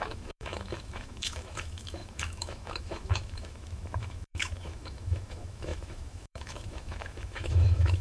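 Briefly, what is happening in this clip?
A person chewing food close to a sensitive microphone.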